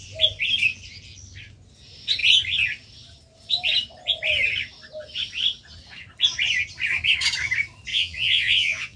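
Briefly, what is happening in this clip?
Many caged birds chirping and twittering almost without pause, with short low calls now and then.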